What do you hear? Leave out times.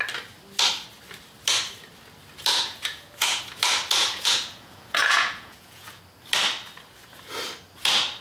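A new oil seal being tapped down into a conventional motorcycle front fork (Suzuki V-Strom DL650) with a cut-in-half PVC pipe.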